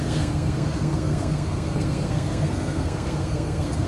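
A steady low mechanical hum, like an engine running at an even speed.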